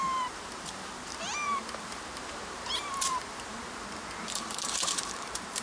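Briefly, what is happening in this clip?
Tabby kitten meowing.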